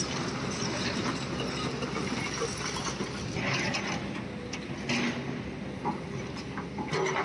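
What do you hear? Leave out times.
Excavator loading rock into a tipper truck: the diesel engine runs steadily under a continuous clatter of stones and metal, with many sharp knocks and clinks.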